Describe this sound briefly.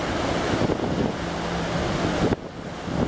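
Wind buffeting the microphone on a moving ferry's deck, over a steady low hum from the ship.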